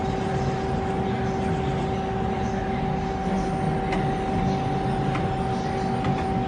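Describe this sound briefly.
CNC Swiss-type lathe (Nomura NN32YB2) running under power: a steady whine on two notes over a low hum and machinery noise, with faint ticks now and then.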